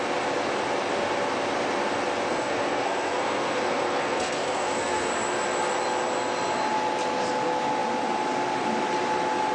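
CNC laser sail-cutting machine running: a steady, loud blower hiss with a few steady hum tones. A faint high whistle comes in for about two seconds near the middle, with a few light ticks.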